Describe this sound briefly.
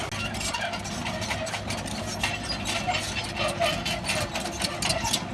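Diesel engines of heavy construction machinery running steadily with a low drone, with frequent irregular metallic clanks and squeaks.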